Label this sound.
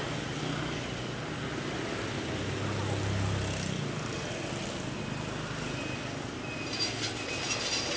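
traffic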